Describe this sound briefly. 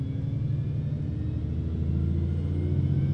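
VDL Citea LLE 120 city bus idling at a stop with a steady low engine hum.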